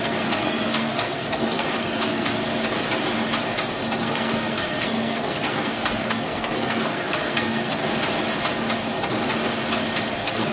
Sandra Johnson talking in the Shetland College UHI, Gremista, Lerwick, Shetland Islands, UK - Sandra Johnson explains how machine-knitted pieces are linked together using linking machines
This is Sandra Johnson talking about linking machine-knitted pieces together after they have come out of the Shima machine. The linking machine has loads of tiny hooks, which each take one stitch from the knitting. The pieces are then sewn together through these stitches by the linking machine. Sandra is explaining how the cardigan she is working on will be joined together, and I am asking her about the whole process. In the background, the shima machine churns on. This is where Sandra works as a linker; she also has a croft in Yell and her own flock of Shetland sheep. I loved meeting Sandra, who has a hand in every part of the wool industry here on Shetland, from growing the wool at the start, to seaming up knitted garments at the end. Recorded with Audio Technica BP4029 and FOSTEX FR-2LE.
6 August 2013, 12:46